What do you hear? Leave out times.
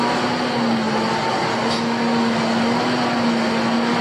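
Volvo FH16 750 log truck's engine running at raised revs to drive its hydraulic loading crane, a steady hum whose pitch dips and wavers as the crane takes load.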